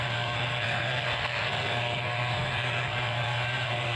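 Electric hair clipper running with a steady buzz while trimming the hair at the back of the neck.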